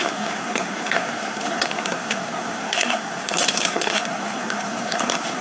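Thin plastic sticker sleeve crinkling and ticking in the hands as a sticker is worked into it: light, scattered crackles with a busier cluster about two and a half to three and a half seconds in.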